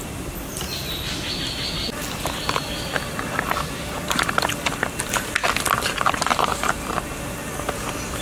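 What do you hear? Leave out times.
Cooked king crab's shell being pried off and broken apart.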